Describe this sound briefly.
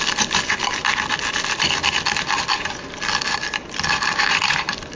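A knife saws through the crisp panko-breaded crust of a fried beef milanesa steak, making a run of crackling crunches and scrapes.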